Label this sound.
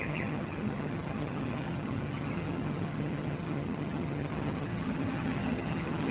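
surf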